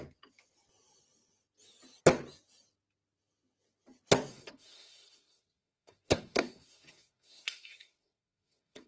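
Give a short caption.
A 12 mm bevel-edge chisel pushed by hand through wood, paring waste from a halving-joint housing. It makes short crisp cuts and knocks as chips break away.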